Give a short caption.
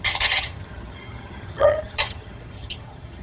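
Whole roasted coffee beans clattering from a metal measuring scoop into a cup on a kitchen scale, heard as a string of separate sharp clinks.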